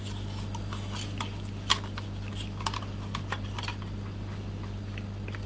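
Scattered small clicks and taps of a 2.5-inch hard drive and its mounting bracket being handled, the sharpest about two seconds in, over a steady low hum.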